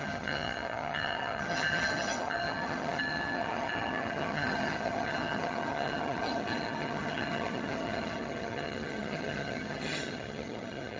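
Union Pacific freight train passing close by: the diesel locomotives' engines running as they go past, then the freight cars rolling along the rails, with high whining tones over the rumble.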